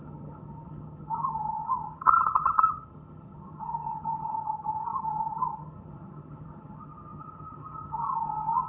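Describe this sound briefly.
Zebra dove (perkutut) singing.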